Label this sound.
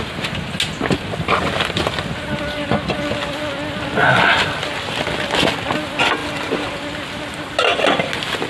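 insect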